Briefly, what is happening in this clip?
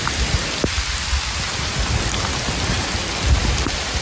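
Heavy rain falling steadily, an even hiss.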